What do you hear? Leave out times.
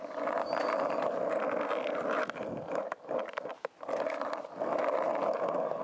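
Skateboard wheels rolling over rough asphalt in two long, even runs, with knocks and clacks of the board and pushing feet before, between and after them.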